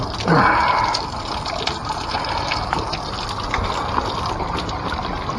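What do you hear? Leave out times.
Spring water running from a rock spout and pouring through a plastic funnel into a plastic bottle as it fills: a steady rush of water.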